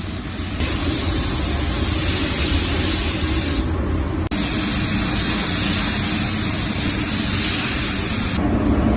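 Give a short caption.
Paint spray gun hissing steadily as clear coat is sprayed.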